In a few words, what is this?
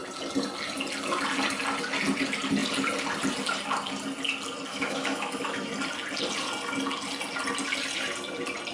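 liquid pouring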